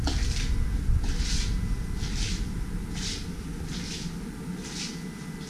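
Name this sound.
footsteps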